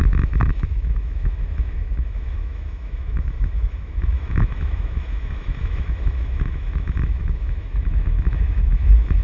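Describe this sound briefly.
Wind buffeting a GoPro action camera's microphone during a fast run down a groomed ski slope: a steady low rumble over the hiss of snow sliding underfoot, with a few sharp knocks.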